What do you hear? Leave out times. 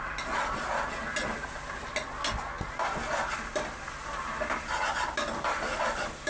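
A spoon stirring and scraping onions, green chillies, curry leaves and mint as they fry in oil in a pressure cooker.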